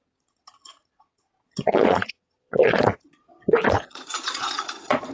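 Three loud gulps about a second apart as a person swallows a cold drink from a glass, then about a second of softer noise.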